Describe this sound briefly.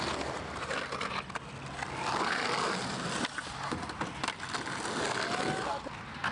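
Skateboard wheels rolling on rough concrete in a ditch, the rolling noise swelling and fading in waves as the rider carves the walls, with a few sharp clacks of the board hitting the concrete.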